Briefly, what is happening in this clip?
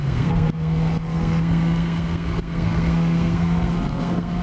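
Suzuki GSX-R 750's inline-four engine idling.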